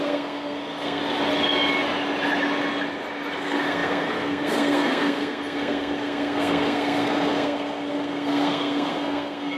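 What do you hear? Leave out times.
Busy exhibition-hall din: a crowd chattering, with a steady low drone running throughout and a few faint short high beeps.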